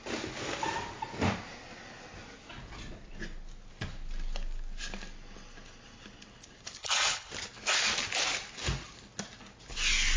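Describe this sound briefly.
Intermittent handling noises: rustling, crinkling and light knocks.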